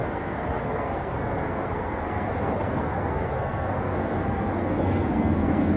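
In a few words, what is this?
traffic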